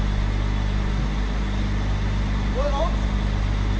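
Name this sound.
truck engine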